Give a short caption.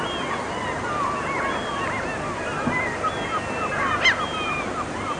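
A distant flock of waterfowl calling: a faint, continuous chatter of many short, overlapping calls.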